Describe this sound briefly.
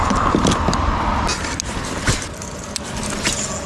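Knocks, clunks and rattles of fishing gear being handled on a plastic fishing kayak, as rods are set into the rod holders and a hard tackle case is lifted.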